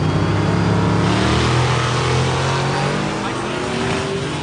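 Drag-racing cars launching at full throttle and accelerating away down the strip, their engine note climbing in pitch and slowly fading as they pull away.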